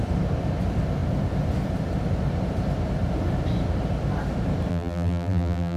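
Steady low rumble of a moving TransJakarta bus heard from inside the cabin: engine and road noise.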